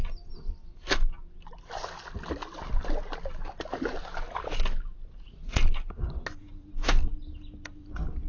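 Water sloshing and lapping against a small fishing boat's hull, with a few sharp knocks. A steady low hum comes in about two thirds of the way through.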